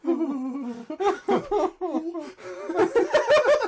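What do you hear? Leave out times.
Two men laughing hard in fits of belly laughter.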